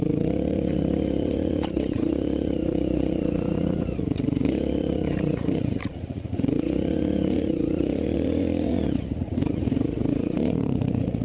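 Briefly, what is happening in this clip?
Four-stroke single-cylinder Honda trail bike engine running at low revs over a rough dirt trail.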